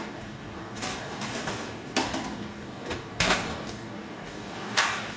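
A few sharp metal knocks and clunks as a stainless steel blender jug is handled and set down on its base on a steel counter, over a steady background hum.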